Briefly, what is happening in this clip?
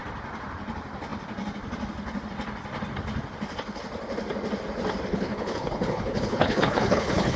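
Steam train approaching and passing close below, its rumble growing louder.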